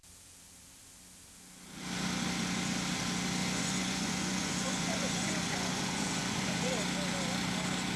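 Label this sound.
hum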